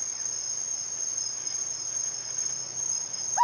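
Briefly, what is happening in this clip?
Steady high-pitched insect drone.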